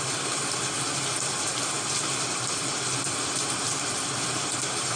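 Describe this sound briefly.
Ambience track of steady rain mixed with crackling firewood.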